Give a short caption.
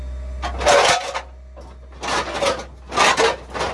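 Scrap metal pieces clanking and clattering against an excavator's electromagnet and each other as the magnet settles into a container of scrap and lifts a load. A low steady machine hum runs underneath.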